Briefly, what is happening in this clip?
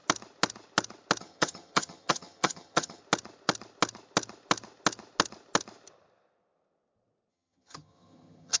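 Clicks and knocks of handling an AR-15-style rifle.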